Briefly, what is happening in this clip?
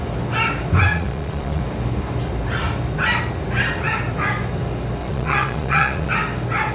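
Repeated short, high-pitched animal calls, about twenty of them in uneven runs, over a steady low hum.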